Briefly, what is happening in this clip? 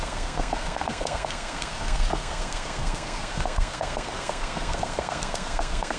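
Steady rain falling through the forest, with many separate drops ticking sharply close by.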